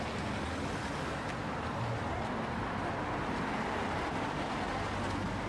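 City street ambience: steady traffic noise from passing cars, with one short, sharp click near the end.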